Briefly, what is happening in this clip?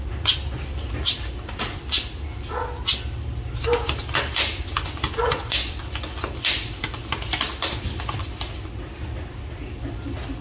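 Trading cards being handled and played onto a cloth playmat: a scattering of sharp card taps and clicks at irregular intervals.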